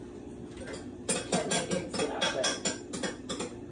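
A fast, uneven run of light clicks and taps from kitchen utensils being handled at the counter. It starts about a second in and stops shortly before the end.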